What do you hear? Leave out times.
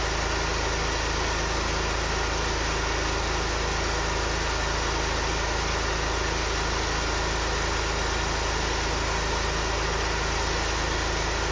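Pressure washer's gas engine running steadily with a loud, even hum.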